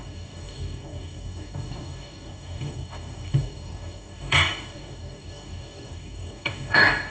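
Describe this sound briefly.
Metal fork clicking and scraping against a plate as sticky rice is cut and scooped, with quiet chewing between.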